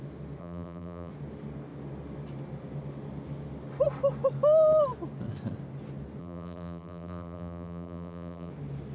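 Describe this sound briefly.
A golf wedge striking the ball off fairway turf.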